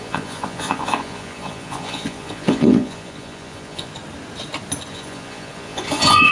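Small clicks and scrapes of a screwdriver working the screws of a vintage metal instrument case, with the case being handled. There is a knock about two and a half seconds in and a ringing metal clink near the end.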